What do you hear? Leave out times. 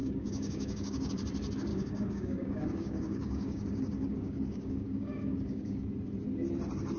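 Coloured pencil scratching on paper, on and off with short pauses, over a steady low hum.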